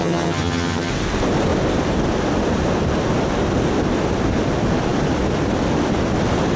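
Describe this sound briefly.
Wind rushing over a wing-mounted camera on a flying model Transall C-160, with the high whine of its propeller motors.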